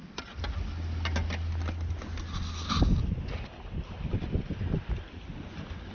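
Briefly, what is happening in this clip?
Wind buffeting the microphone in uneven low gusts, with a faint wash of surf behind.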